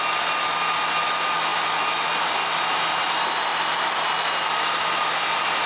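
Milwaukee portable bandsaw (portaband) running steadily with a constant motor whine while its blade cuts a knife blank, connecting relief cuts around a curve.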